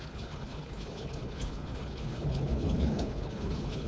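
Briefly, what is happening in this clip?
Rain falling steadily through a thunderstorm.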